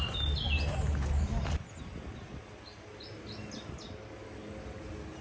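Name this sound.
birds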